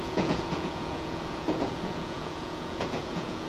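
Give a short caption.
Running noise heard from inside a resistance-controlled Tobu 8000 series electric commuter train.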